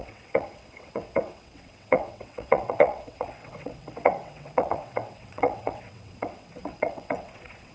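Hands tossing raw shredded cabbage, carrot and greens in a glass mixing bowl: crisp rustling and crunching in quick, irregular strokes, about two or three a second, which thin out near the end.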